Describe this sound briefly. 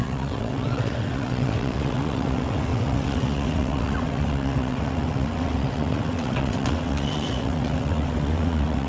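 Construction plant machinery running steadily, a diesel drone with a constant low hum, broken by scattered metallic knocks and clanks.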